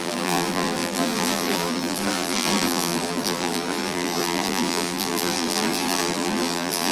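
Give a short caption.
Freight train of open steel wagons rolling steadily past, a continuous rumble and clatter of wheels on rail.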